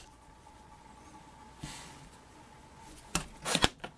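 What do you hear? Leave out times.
Small metal tool bits and accessories clattering and clicking as they are handled.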